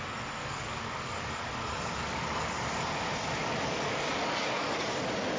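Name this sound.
freight train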